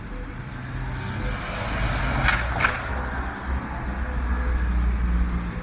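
A car driving past on the street: a low engine rumble and tyre hiss that build up and hold. Two sharp clicks sound close together about halfway through.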